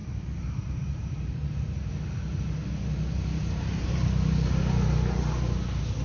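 Low rumble of road traffic, swelling as a vehicle passes about three and a half to five and a half seconds in.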